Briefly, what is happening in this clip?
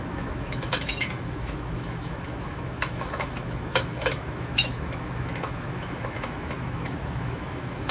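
Scattered small metallic clicks and taps of hand tools and hardware against the S&S Super E carburetor's air cleaner as it is fitted.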